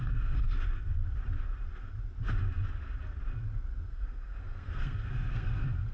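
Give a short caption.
Gusty wind buffeting the microphone, with a distant fire-engine siren holding a high tone underneath.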